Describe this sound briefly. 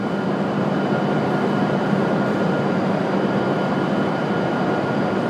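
E7/W7-series Shinkansen train running past along the platform.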